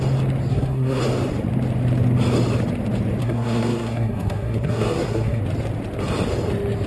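Muffled wind and rustling noise on a head-mounted GoPro camera in its housing while running, swelling in a steady rhythm a little under once a second over a constant low hum.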